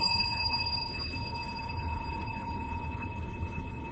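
Small brass rin (Japanese Buddhist bowl bell) ringing just after a strike: a clear, steady tone with several overtones, slowly fading. The highest overtone dies away about three seconds in while the lower tones ring on.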